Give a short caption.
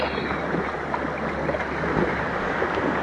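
Wind buffeting the microphone and shallow surf washing around a beached kayak's hull.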